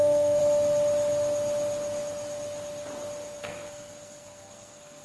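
The last plucked note of a đàn bầu (Vietnamese monochord) ringing on at a steady pitch and fading slowly away. A faint knock comes about three and a half seconds in.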